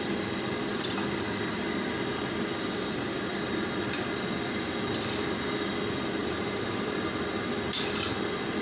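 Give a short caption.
Metal spatula scraping and clinking against a stainless steel wok while stir-frying and scooping the food out, the clinks coming singly and in quick clusters over a steady low hum.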